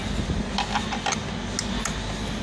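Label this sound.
socket wrench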